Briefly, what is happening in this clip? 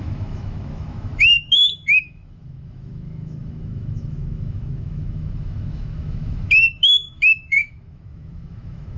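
Orange-headed thrush singing.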